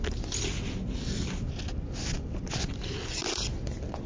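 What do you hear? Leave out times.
Handling noise from a phone's microphone as the phone is moved about: rubbing and scattered sharp clicks and knocks over a low rumble.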